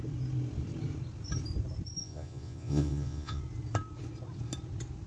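Scattered sharp metallic clicks and knocks as a Massey Ferguson tractor's jack cylinder is handled and its piston rod worked by hand, the loudest about two and a half seconds in, over a steady low rumble.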